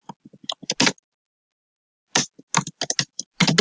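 Typing on a computer keyboard: a loose run of keystrokes, a pause of about a second, then a quicker run of keystrokes near the end.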